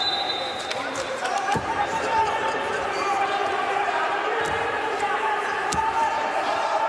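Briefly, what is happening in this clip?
Unintelligible voices calling and shouting throughout, echoing in a large hall, over a Greco-Roman wrestling bout on the mat, with a few dull thuds of bodies hitting the mat and a couple of brief high squeals.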